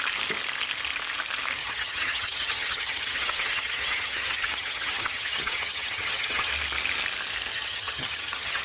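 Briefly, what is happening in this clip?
Pieces of smoked chicken frying in hot oil in a pan: a steady sizzle thick with fine crackling spatters.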